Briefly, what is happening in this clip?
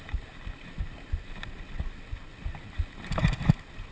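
Wind buffeting the microphone of a camera riding on a mountain bike, mixed with the bike rattling and knocking over rough trail.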